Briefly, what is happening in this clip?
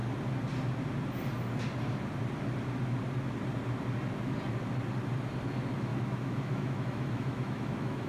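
A New York City subway train standing at the platform, its equipment keeping up a loud, steady hum.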